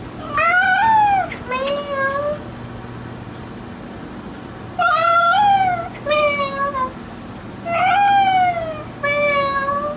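A domestic cat meowing in three two-part calls. Each is a longer meow that rises then falls in pitch, followed by a shorter, lower one, over a faint steady hum.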